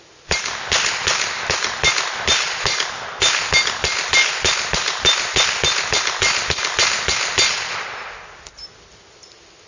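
Rapid semi-automatic fire from an ISSC MK22 .22 LR carbine: about 22 shots at roughly three a second, each with the ring of the steel gong target being hit. The rifle is cycling reliably through a full 22-round magazine. About a second after the last shot there is one sharp metallic crack with a high ring, and the gong's ringing dies away.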